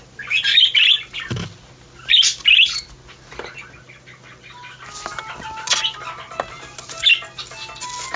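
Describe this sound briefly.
Yellow-sided green-cheeked conure giving short, scattered chirps and rustling its feathers.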